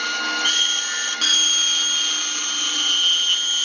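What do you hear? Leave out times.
Bandsaw running steadily while its blade cuts through a thick walnut gunstock blank. The hiss of the cut rises, falls and briefly breaks off as the board is fed and steered along the outline.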